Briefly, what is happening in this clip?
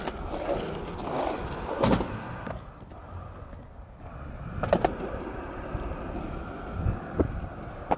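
Skateboard rolling on concrete, wheels running steadily, broken by a series of sharp clacks as the board strikes the ground.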